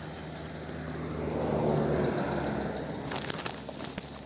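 Footsteps through tall grass and weeds, the stalks rustling and brushing against the legs and camera, louder in the middle, with a few crackles of snapping stems near the end.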